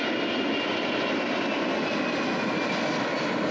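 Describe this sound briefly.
Boeing 747 freighter's jet engines at takeoff power as it climbs away: a loud, steady rushing noise with a high whine that slowly falls in pitch.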